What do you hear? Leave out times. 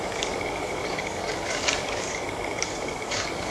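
Fallow buck rubbing his antlers against a tree trunk to mark his territory: scattered short scrapes and clicks of antler on bark.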